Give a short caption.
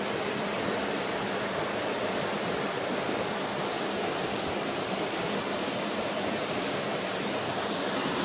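Shallow, rocky stream flowing over stones and small rapids: a steady, even rush of running water.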